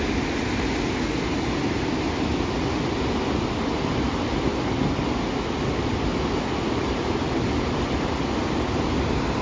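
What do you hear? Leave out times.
Whitewater of Bow Falls on the Bow River pouring over the falls: a steady, low rushing noise that holds even throughout.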